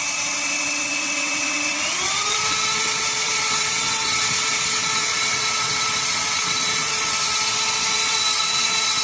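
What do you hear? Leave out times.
The 1500-watt motor of a Samsung VC6015V vacuum cleaner is running, its power set by moving the regulator's slide control with pliers.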